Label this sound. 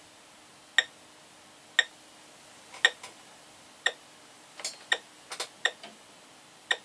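microcomputer trainer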